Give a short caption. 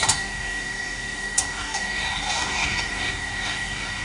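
Super Kia Turn SKT-21V CNC lathe work stocker cycling.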